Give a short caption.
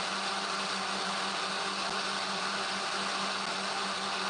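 Countertop blender running, blending canned peaches and yogurt into a purée. Its motor settles lower and louder in three long stretches, easing back up between them.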